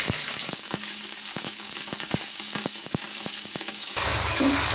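Hot oil sizzling in a frying pan with scattered sharp pops and crackles. About four seconds in, after a cut, chicken livers frying in bubbling oil, with a denser sizzle.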